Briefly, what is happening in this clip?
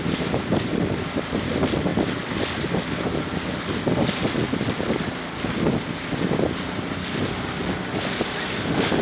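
Wind buffeting the microphone over the water noise of outrigger canoe paddles, with irregular splashes and knocks from the strokes.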